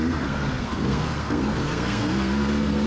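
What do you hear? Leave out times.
Engine of a new vehicle being driven during its break-in. Its pitch rises and falls again and again as the throttle and speed change, over steady rumbling road and wind noise.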